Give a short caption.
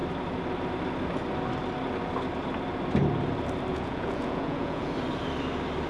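Liebherr R950 SME crawler excavator working: its engine and hydraulics run steadily, with the engine note shifting as it swings and digs while loading soil and stones into a Volvo articulated dumper standing by with its engine running.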